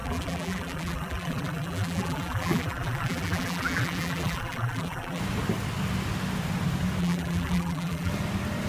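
Steady outdoor noise of road traffic, a low continuous hum with a few faint brief sounds on top.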